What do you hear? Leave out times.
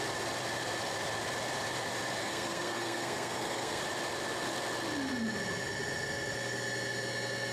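Dumore toolpost grinder and lathe running with a steady high whine.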